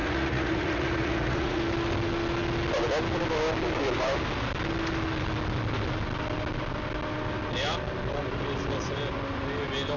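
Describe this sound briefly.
Inside a Saab 9-5 Aero at high motorway speed.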